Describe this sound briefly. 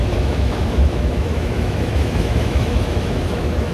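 Norfolk Southern autorack freight cars rolling past: a steady rumble of wheels on the rails.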